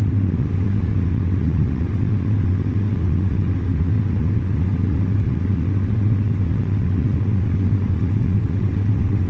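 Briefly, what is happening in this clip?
Cabin drone of an ATR 72-600 turboprop in flight, heard inside the cabin: a steady, loud low hum from the six-bladed propellers with a rush of engine and airflow noise, unchanging throughout.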